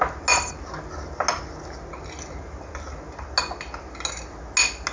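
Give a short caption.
Metal spoon stirring a thick spice marinade in a small bowl, clinking and scraping against the bowl in irregular taps.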